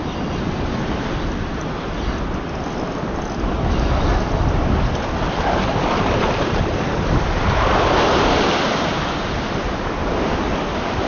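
Ocean swell surging and washing over a rock ledge, with wind buffeting the microphone as a low rumble. The wash swells louder about two-thirds of the way through, then eases.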